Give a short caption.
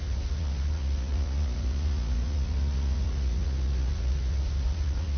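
Steady static-like noise: a deep low rumble with hiss above it and a faint constant hum, unchanging, with no speech.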